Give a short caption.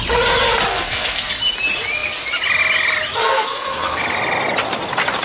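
Forest ambience of birds calling: short chirps and whistling calls that slide up and down in pitch.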